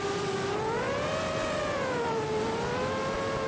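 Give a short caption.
Brushless motors and propellers of a 4-inch FPV quadcopter (HGLRC 1303.5 4500kv motors) whining in flight, as picked up by the onboard camera.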